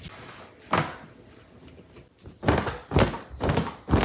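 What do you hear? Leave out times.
Clothes being handled and folded on a table.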